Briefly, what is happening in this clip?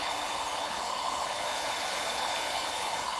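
Handheld electric heat gun running steadily: a rush of blown air with a motor whine. It is heating vinyl wrap film at a wheel arch to soften it so it can be stretched around the curve.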